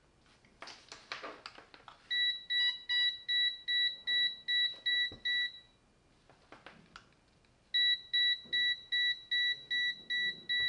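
KAIWEETS HT208D clamp meter's non-contact voltage (NCV) detector beeping rapidly at about four high-pitched beeps a second, signalling that it senses a live cable. The beeping runs for about three and a half seconds, stops, and starts again about seven and a half seconds in. A brief rustle of handling comes about half a second in.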